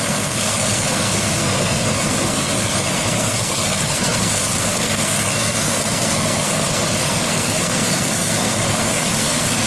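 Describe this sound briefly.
Top Fuel dragster engines idling: supercharged, nitromethane-burning V8s running loud and steady.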